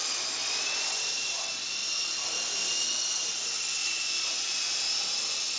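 GWS Mini Dragonfly electric micro RC helicopter in flight, its motor and rotors making a steady high whine that wavers slightly in pitch.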